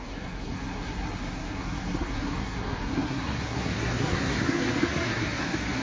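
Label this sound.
traffic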